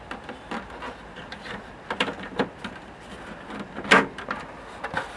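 Plastic front panel of an Amstrad MP-3 TV tuner case being handled and fitted, with light clicks and rustles of plastic, then one loud sharp snap a little after four seconds in as it clicks into place.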